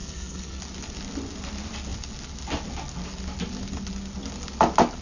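Fried rice sizzling faintly in a hot pan while a spatula scrapes and pushes it aside, with a knock about two and a half seconds in and two sharp metal knocks close together near the end.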